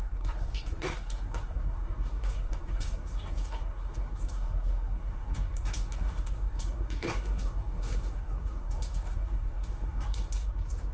Utena, Lithuania, abandoned soviet barrack
raindrops in abandoned soviet barracks